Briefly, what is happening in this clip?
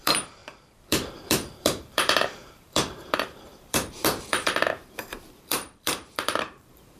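Blacksmith's hand hammer striking red-hot steel on an anvil while forging a tong jaw.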